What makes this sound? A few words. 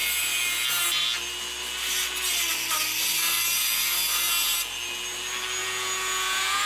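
rotary tool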